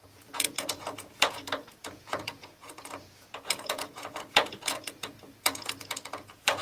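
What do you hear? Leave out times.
Wrench working the brass tube nuts on a Rheem water heater's gas control valve, metal clicking and tapping on metal in rapid, irregular clusters as the fittings are turned and tightened. A faint low hum runs underneath.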